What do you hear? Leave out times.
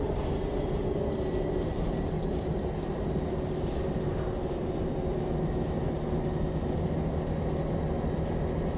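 Double-decker bus travelling at speed, heard inside the lower deck near its rear-mounted diesel engine: a loud, steady drone of engine, transmission and road noise, with whining tones that slowly fall in pitch.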